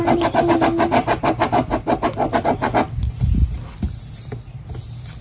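Multi-colour ballpoint pen scribbling rapidly back and forth on a paper sheet, about ten strokes a second, stopping about three seconds in. A soft low thump follows as the sheet of paper is slid and turned on the desk.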